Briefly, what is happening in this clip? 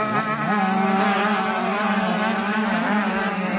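Several motocross bikes revving and shifting around the track, their overlapping engine notes rising and falling.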